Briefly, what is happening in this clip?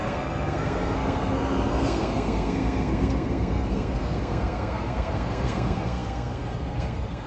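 Heavy trucks and cars passing through a road junction: engines running and a steady rush of tyre and traffic noise.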